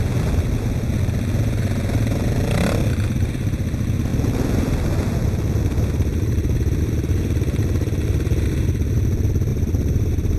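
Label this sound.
ATV engine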